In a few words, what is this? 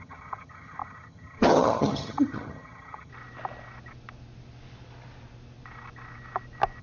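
bang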